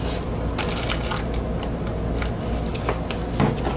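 Crinkling and rustling of a clear plastic record sleeve and shrink-wrapped LP jacket being handled, with scattered light clicks and a louder tap near the end. A steady low hum sits underneath.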